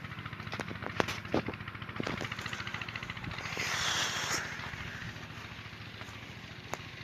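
Fiat 640 tractor's diesel engine idling steadily with an even pulse, slowly growing fainter. A few sharp clicks stand out over it, and there is a short hiss about three and a half seconds in.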